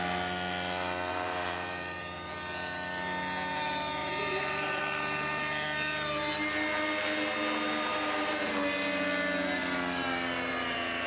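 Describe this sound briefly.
Radio-controlled model aircraft engines. A stunt biplane's engine rises and falls in pitch as it manoeuvres.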